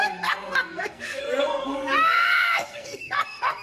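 People laughing and snickering in short bursts, with a long, high-pitched vocal squeal held for well over half a second about two seconds in.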